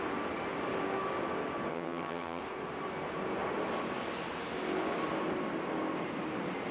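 Airbus A380 jet engines at takeoff thrust during the climb-out: a steady, loud rushing jet noise with a faint steady whine.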